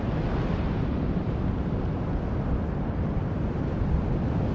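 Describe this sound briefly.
Ocean surf breaking over a rock platform and washing across it, with wind buffeting the microphone.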